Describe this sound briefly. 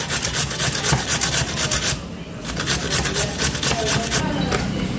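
Potatoes being grated on a metal box grater: faint, quick, regular scraping strokes.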